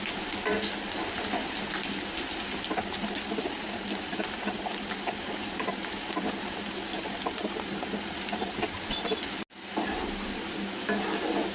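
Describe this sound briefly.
Sliced onions frying in hot oil in a metal kadai: a steady sizzle, with a wooden spatula stirring and scraping against the pan in scattered clicks. The onions are being fried to a light golden brown.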